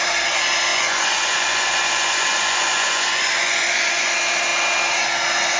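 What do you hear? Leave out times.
Handheld heat gun running steadily, blowing hot air across wet alcohol ink to push and spread it. A constant hum under a rushing hiss of air that wavers as the tool is moved over the paper.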